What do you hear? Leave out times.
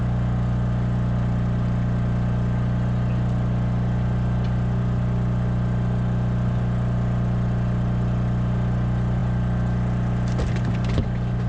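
Small engine running at a steady, unchanging speed, a constant low drone.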